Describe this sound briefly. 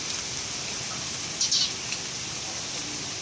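Plain prinia giving short, high chirps in small clusters.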